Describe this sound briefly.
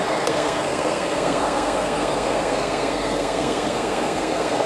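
Steady cabin noise of a vehicle driving slowly over a rough gravel and rubble track, heard from inside the car.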